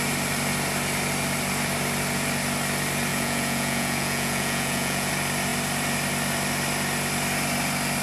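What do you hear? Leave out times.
DeWalt 6-gallon oil-free pancake air compressor running steadily with a slight rattle.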